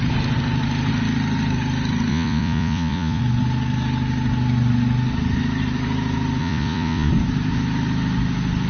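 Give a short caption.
Inline four-cylinder engine of a Honda CB converted to a cafe racer, idling steadily through an unrestricted aftermarket exhaust.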